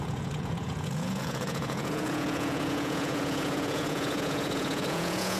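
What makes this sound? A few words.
drag car engines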